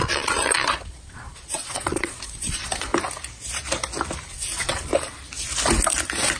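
Soft slime being squeezed, folded and stretched by hand, giving off irregular small crackles and sticky pops.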